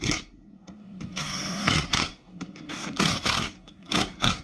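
Compact cordless impact driver running in short bursts as it drives bolts into the scooter engine, with one longer run about one and a half seconds in.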